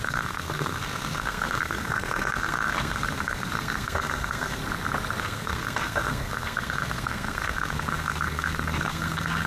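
Bicycle riding over grass: a steady, rapid rattle of fine ticks from the moving bike. A low hum joins near the end.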